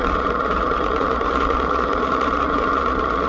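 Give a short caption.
Engine of a small road vehicle running at a steady, even drone as it travels along, with a low rumble underneath.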